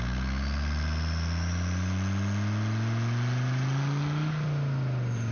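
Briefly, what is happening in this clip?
Land Rover Defender TD5's five-cylinder turbodiesel, fitted with a large VNT race turbo and an exhaust exiting through the bonnet, accelerating hard through the gears.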